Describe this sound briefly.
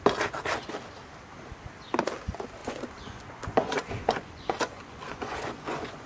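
Metal hand scoop digging into potting soil in a plastic basin and tipping it into a plastic pot, with irregular scrapes, knocks and clicks of the scoop against soil and plastic.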